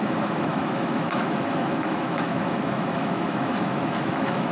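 Steady background hum like a fan or air conditioning, with a faint steady tone, and a few light clicks and taps, the sharpest about a second in and several more near the end.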